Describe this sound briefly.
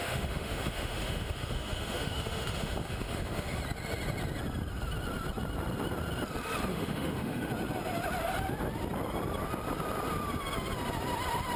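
Traxxas Summit RC truck's electric motor and drivetrain whining, the pitch gliding up and down with the throttle, over a steady rushing noise.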